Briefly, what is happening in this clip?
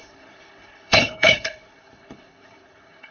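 Sharp metallic clinks of a flat-blade screwdriver against the neodymium magnets and steel rotor ring of a three-phase motor, as it is worked in behind the magnets to pry them off.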